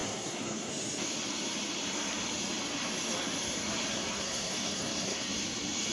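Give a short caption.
Model gas-turbine jet making a low, fast flypast.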